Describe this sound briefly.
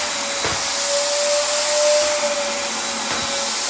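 Rotary floor machine scrubbing chemical stripper into a waxed terrazzo floor, a steady low hum.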